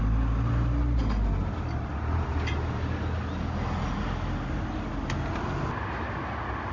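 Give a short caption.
A road vehicle passing on the street.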